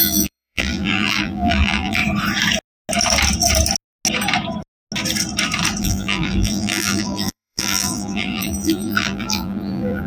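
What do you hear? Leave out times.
Crunching and chewing of hard, chalky pieces of banslochan (tabasheer, bamboo silica), bite after bite at an uneven pace.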